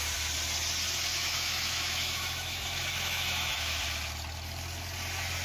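Foley Belsaw M14 circular sawmill, driven by a tractor's PTO, sawing through a log, with the tractor engine running steadily under the hiss of the cut. The hiss eases for a moment about four seconds in.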